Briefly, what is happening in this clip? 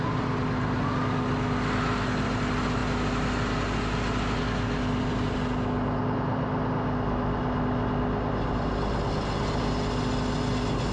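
Truck engine running steadily while driving, a continuous drone with small shifts in pitch.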